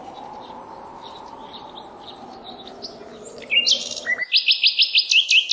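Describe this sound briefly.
Birds chirping and calling.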